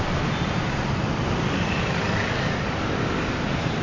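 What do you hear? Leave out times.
Street traffic: car and motorcycle engines running and passing in a steady rumble.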